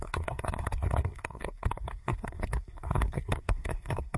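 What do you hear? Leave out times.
Mountain bike rattling and clattering as it rolls down a rough dirt trail, in bursts of rapid knocks over the rough stretches with quieter spells between, over a low wind rumble on the microphone.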